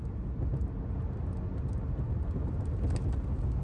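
Steady low rumble of road and engine noise inside a car's cabin while it drives at highway speed.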